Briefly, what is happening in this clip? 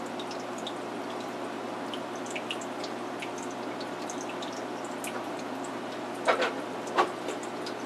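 Aquarium water trickling and dripping over a steady hum, with scattered small drips throughout.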